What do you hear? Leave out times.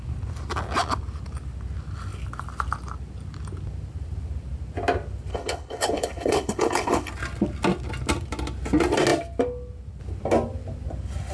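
Small plastic container being handled and opened by hand: scattered plastic clicks, taps and crinkles.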